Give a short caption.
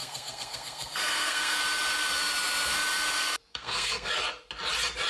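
Cordless drill and rotary tool running with wire brushes and grinding bits against rusty cast iron, in a run of short clips.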